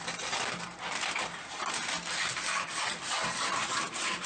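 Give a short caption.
Crepe paper being handled, a run of scratchy rubbing and rustling strokes after a few light clicks.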